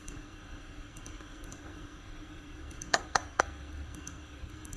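Computer mouse clicking, each click setting a point of a selection outline: faint scattered clicks, then three sharper clicks in quick succession about three seconds in, over a faint steady hum.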